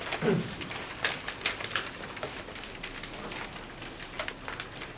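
Irregular crackling with sharp clicks over a steady hiss, and a brief low vocal sound about half a second in.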